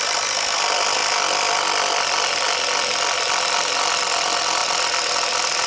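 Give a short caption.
DeWalt cordless impact driver hammering without a break as it drives a long screw deep into stacked timber blocks under heavy load.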